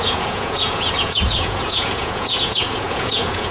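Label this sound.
chirping animal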